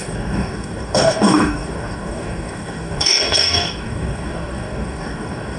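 Stainless-steel cookware clattering: a sharp tap of a metal ladle at the start, a short rattle just over a second in, then two ringing clinks as a metal lid is set onto the pot about three seconds in.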